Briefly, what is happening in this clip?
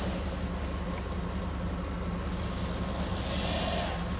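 Vehicle engine running steadily, an even low drone.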